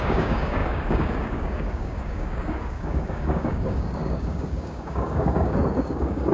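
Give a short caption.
Thunder over rain.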